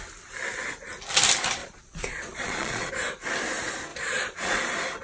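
A person blowing by mouth onto wet acrylic pour paint in a series of short, breathy puffs with brief pauses between them, the loudest about one and a half seconds in, pushing the paint across the canvas to open up the colours beneath.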